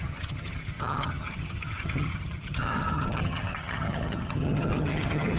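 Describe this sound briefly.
Mountain bike tyres rolling fast over a loose gravel trail, with wind buffeting the action-camera microphone and a constant crackle of small rattles and stone hits.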